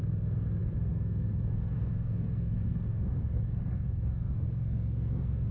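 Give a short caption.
A vehicle's engine and road noise as it drives along: a loud, steady low drone that holds its pitch, with a faint steady whine above it.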